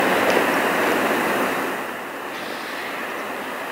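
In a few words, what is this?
footsteps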